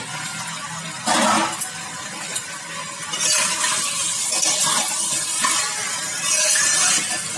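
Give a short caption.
Spatula stirring and scraping chicken, potatoes and brinjal frying in a thick spice masala in a kadai, with a steady sizzle under irregular scrapes against the pan: the kosha stage of slow-frying the chicken in its masala.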